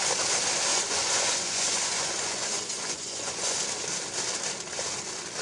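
Clear plastic oven bag crinkling and rustling as it is gathered and twisted closed by hand, after a short thump at the very start.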